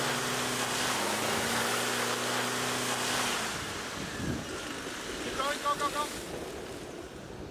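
A Troller 4x4's engine working hard with its tyres spinning and churning in deep mud, over a loud, steady rush of noise: the vehicle is stuck and being towed out with a strap. The engine note holds steady for about four seconds, then falls away.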